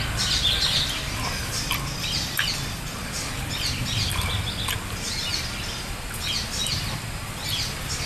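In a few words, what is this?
birds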